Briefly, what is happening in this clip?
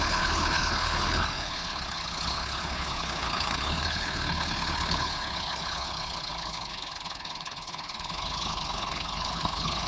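Massey Ferguson 385 tractor's four-cylinder diesel engine running steadily under load while pulling a rear-mounted implement through loose soil. The engine note swells and eases several times as the load changes.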